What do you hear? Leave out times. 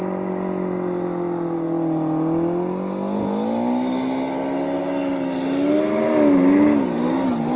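Turbocharged Yamaha Apex snowmobile engine revving hard on a steep hill climb.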